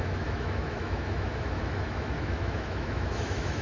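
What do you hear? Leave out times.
Inside a Mercedes-Benz O530 Citaro diesel single-deck bus standing at a junction, the engine idles with a steady low hum.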